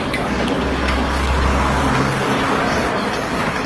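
Vintage East German 'Bat' gasoline blowtorch burning with a steady rushing hiss, its flame still large and yellow because the burner has not yet warmed up enough to vaporise the fuel fully. Light clicks come from the brass hand pump as it is stroked to build pressure in the tank.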